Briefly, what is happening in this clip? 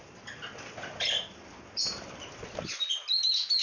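A flock of rosy-faced lovebirds chattering, many shrill chirps and squawks overlapping in irregular bursts, with brief lulls.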